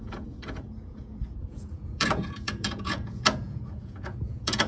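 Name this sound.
spanner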